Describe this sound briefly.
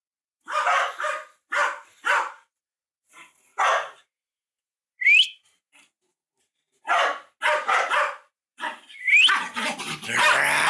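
Dog barking in repeated bursts of short barks during rough play, with brief pauses between bursts.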